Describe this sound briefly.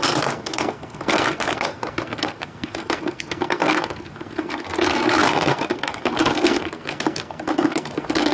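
Plastic Play-Doh tools and lidded cans clattering and knocking together as they are handled and tipped out onto a table, with packaging rustling.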